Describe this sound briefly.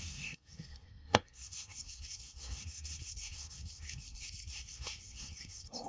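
Fine wet-and-dry sandpaper, 2000 to 4000 grit, rubbed by hand along a steel katana blade in scratchy stretches of strokes, polishing the blade. A few sharp clicks stand out.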